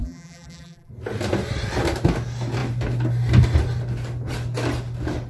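Rustling and knocking handling noise from a phone being moved about while it records, starting about half a second in, over a steady low hum.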